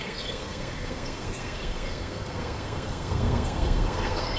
Soundscapes > Nature
Birds rain azores
field-recording, birds, nature